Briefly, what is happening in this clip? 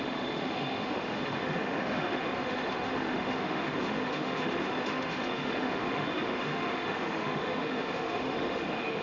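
Carrot harvester running while lifting carrots: a steady mechanical clatter of its lifting belts and sieving conveyor over the running engine, with a steady high whine on top.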